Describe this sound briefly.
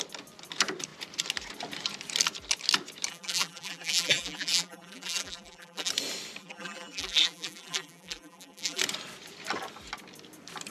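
Socket ratchet clicking and hand tools clinking on metal as the nuts on a throttle body are worked: many small sharp clicks at an uneven pace.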